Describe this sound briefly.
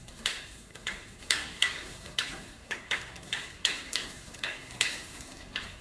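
Chalk writing on a blackboard.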